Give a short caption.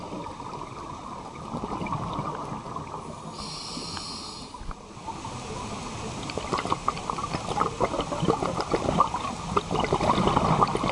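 Underwater recording of a scuba diver breathing through a regulator: two loud hissing breaths, with bubbling exhaust noise and constant fine crackling in between.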